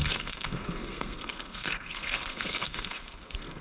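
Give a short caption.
A knife prying and peeling dead bark and rotted wood off an Armillaria-rotted conifer root.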